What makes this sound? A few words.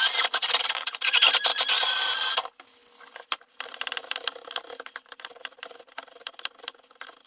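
chopping nuts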